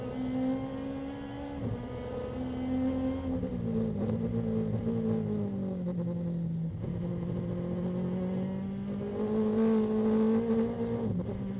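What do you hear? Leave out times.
Lexus IS-R race car's engine heard from inside the cockpit, its pitch rising and falling through the lap. Several times the pitch drops suddenly at a gear change, in between it climbs and sags as the car brakes and accelerates.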